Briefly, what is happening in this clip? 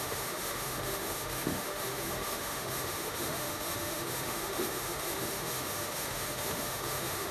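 BCX Laser fiber laser marking machine running as it engraves a picture into stainless steel: a steady, even hiss and hum with a faint, rapid fine ticking.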